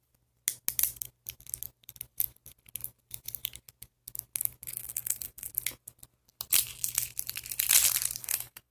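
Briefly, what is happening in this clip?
Small plastic doll being handled and worked off its toy plastic salon chair: a few scattered clicks.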